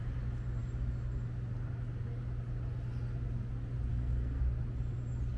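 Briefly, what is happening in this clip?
Steady low hum and rumble of a motor vehicle's engine running nearby.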